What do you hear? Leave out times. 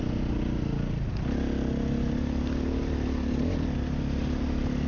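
KTM 350 Six Days dirt bike's single-cylinder four-stroke engine running under the rider, its note rising and falling over and over as the throttle is worked along a twisty trail.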